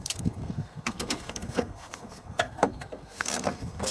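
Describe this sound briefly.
Hand ratchet screwdriver clicking as it is worked back and forth on a stubborn bolt in a car door that really doesn't want to come out.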